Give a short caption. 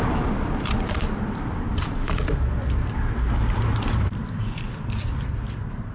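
Knife cutting through a mahi-mahi's flesh and rib bones, crunching, with several sharp cracks as the blade snaps through bone.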